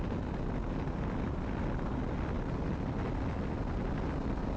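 Wind rushing over the microphone with the KTM 390 Adventure's single-cylinder engine running steadily at highway cruising speed.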